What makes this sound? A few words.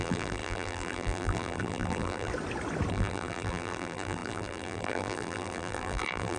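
stream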